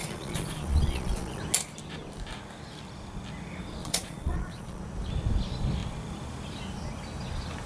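A plastic cable guide being fitted onto a mountain bike frame by hand: two sharp clicks about two and a half seconds apart, over low, uneven handling noise.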